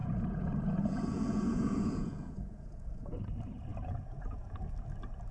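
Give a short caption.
Scuba diver breathing through a regulator underwater.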